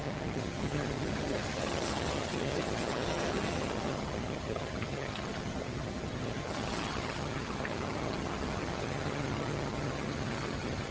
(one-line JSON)
{"title": "Puerto De Sardina, Gran Canaria, waves on stones", "date": "2017-01-26 13:20:00", "latitude": "28.15", "longitude": "-15.70", "altitude": "9", "timezone": "GMT+1"}